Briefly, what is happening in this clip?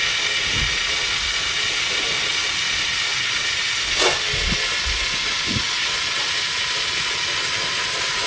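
Sony SLV-D350P DVD/VHS combo's internal mechanism running with a steady whine and hiss.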